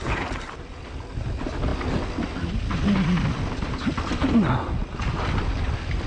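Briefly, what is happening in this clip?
Mountain bike riding fast down a dirt singletrack.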